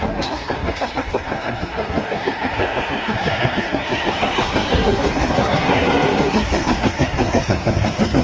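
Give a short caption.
Steam locomotive chuffing in rapid, even exhaust beats as it hauls its coaches past.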